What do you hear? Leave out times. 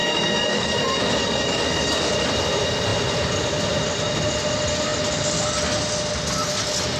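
Bombardier TRAXX electric freight locomotive E494 571 approaching and passing close by, with a steady whine over the rolling noise.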